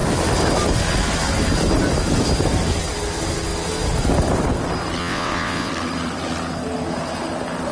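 Bell 407 helicopter running close by with its rotor turning, a steady dense rotor beat over turbine noise, easing slightly in level in the second half as it lifts off the pad.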